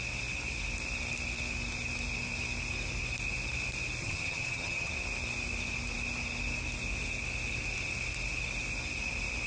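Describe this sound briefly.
Crickets trilling in one steady, unbroken high note, over a low rumble.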